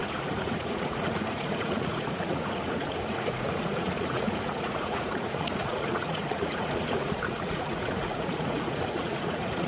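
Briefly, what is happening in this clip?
Shallow mountain stream rushing and splashing over rocks and a small cascade, a steady wash of water noise with an occasional faint click.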